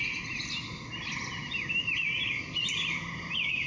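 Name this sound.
bird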